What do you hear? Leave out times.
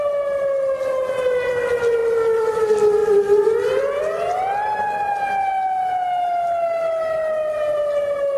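Outdoor warning siren wailing: a single tone rises quickly.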